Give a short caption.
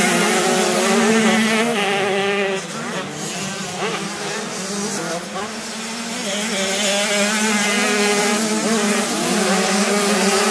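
85cc two-stroke motocross bikes revving hard under load, a high buzzing engine note that repeatedly rises and drops as riders accelerate and shift, with more than one bike overlapping.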